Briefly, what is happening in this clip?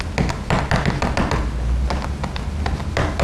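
An eraser dabbing and rubbing over a pencil sketch on watercolour paper, making many irregular light taps and scratches.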